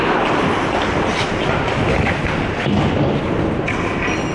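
Ice hockey play: skates scraping on the ice, with sharp knocks of sticks and puck, the loudest about three seconds in. A faint steady high tone joins near the end.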